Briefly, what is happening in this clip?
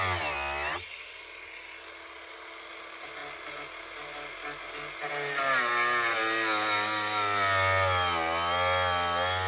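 Angle grinder with a thin cutting disc running at speed. Its motor pitch sags and recovers and wavers as the disc is pressed into the work.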